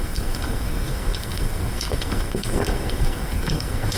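A few faint, scattered clicks of a screwdriver turning a small screw into a metal knife handle.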